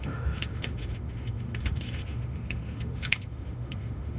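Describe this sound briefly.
Plastic electrical connectors and the wire loom of a fuel pump wiring harness being handled and fitted: scattered small clicks and scraping.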